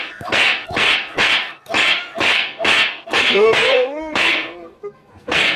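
A rapid run of about eleven sharp, loud slapping blows struck on a man, roughly two a second and very even, with a short pause before a last blow near the end. A man's cry rises and falls about three and a half seconds in.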